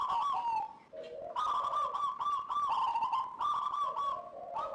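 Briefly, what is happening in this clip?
Zebra dove (local perkutut) singing.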